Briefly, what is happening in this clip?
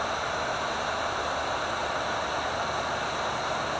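Electric heat gun running steadily.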